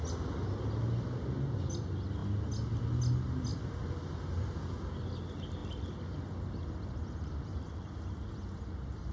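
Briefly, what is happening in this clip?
Steady low rumble of distant freeway traffic, swelling and easing.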